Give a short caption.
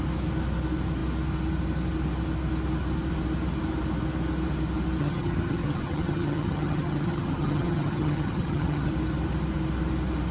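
Steady cabin noise of a Boeing 757-200 climbing out, heard from a seat over the wing: jet engine drone and airflow as a low rumble with a constant hum through it.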